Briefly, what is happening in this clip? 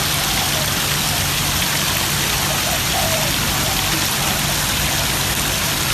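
Water splashing and trickling steadily down an artificial rock cascade into a pond.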